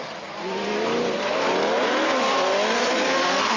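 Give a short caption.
Several autocross buggy engines revving high and dropping again and again, overlapping, as the cars accelerate and lift through the corners of a dirt track.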